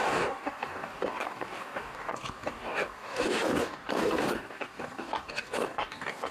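Noodles in broth being slurped and chewed, close to the microphone: a slurp right at the start, then wet chewing clicks, and louder slurping from the bowl's edge about three to four seconds in.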